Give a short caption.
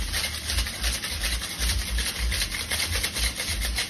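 Ice rattling rapidly in a metal cocktail shaker during a hard, continuous shake, the ice breaking up into crushed shards.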